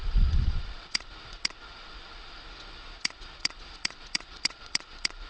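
Computer mouse clicking: about ten sharp clicks, a few at first and then a quick run of them over the second half. Near the start there is a dull low thump lasting under a second, the loudest sound here.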